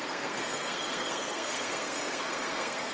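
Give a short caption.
GE LM2500 gas turbine running steadily: a loud jet roar with high whine tones over a broad hiss.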